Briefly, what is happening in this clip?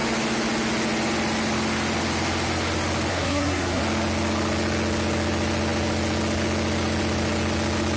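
Ship's emergency generator engine running steadily at its rated speed, with the generator delivering 60 Hz. It is really quite noisy.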